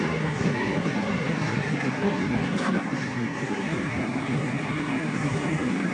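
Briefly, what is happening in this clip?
Combine harvester running steadily under load as it harvests the standing crop, heard from inside the cab: a constant, dense machine drone of engine and harvesting mechanism.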